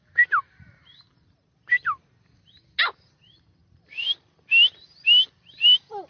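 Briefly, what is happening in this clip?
Francolin (teetar) calling: a few separate shrill sweeping whistles.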